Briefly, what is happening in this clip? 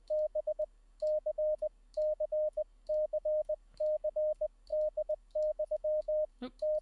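Hand-sent Morse code (CW) sidetone: a steady tone of about 600 Hz keyed on and off in dits and dahs, spelling out the alphabet letter by letter as a sending drill.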